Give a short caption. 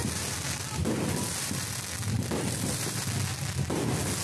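Fireworks going off.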